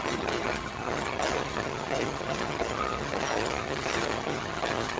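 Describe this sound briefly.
Passenger cars of a train rolling past, their wheels clicking irregularly over the rail joints above a steady low rumble.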